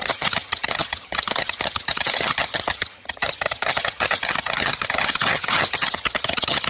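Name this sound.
firecrackers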